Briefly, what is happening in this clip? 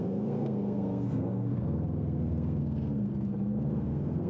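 Rally car engine heard from inside the cabin, revving up and down through the gears as the car accelerates.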